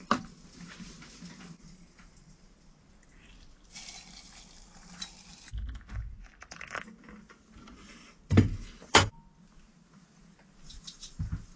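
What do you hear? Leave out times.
Small metal tins and glass jars handled on a wooden shelf: scattered light clicks and a few sharp knocks as lids come off and containers are set down.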